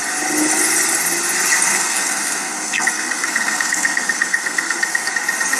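City soundscape of layered high squealing tones over a steady hiss, with a quick falling sweep a little past halfway, after which the squeal turns into a rapid pulsing of about five beats a second.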